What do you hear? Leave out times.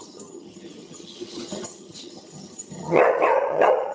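Young pit bull barking at a wind-up toy bug.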